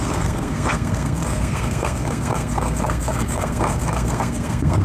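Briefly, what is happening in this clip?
Thin plastic stirring stick scraping and scratching through a dry powder mix of baking soda and citric acid inside a plastic volcano cone: a faint, irregular series of small scrapes.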